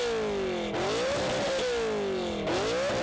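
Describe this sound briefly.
Ferrari F355's 3.5-litre V8 revved through an Armytrix performance exhaust.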